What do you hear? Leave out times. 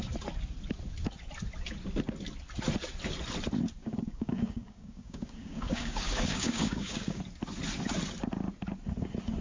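Water sloshing and splashing in a bass boat's livewell as a hand reaches in and grabs a largemouth bass, coming in several bursts over a steady low rumble.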